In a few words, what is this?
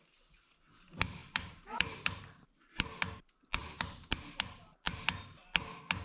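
torque wrench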